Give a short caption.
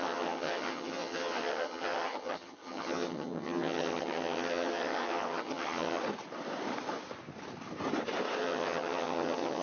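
Wind buffeting the microphone and the rasp of edges sliding over packed snow during a fast downhill ski run.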